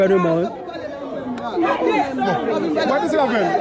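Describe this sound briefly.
Speech: a man talking in Haitian Creole.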